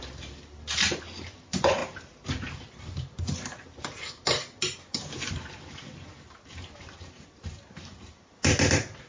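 A metal fork scraping and clinking in a stainless steel stockpot as chopped vegetables are stirred, in scattered short knocks. A louder clatter comes about eight and a half seconds in.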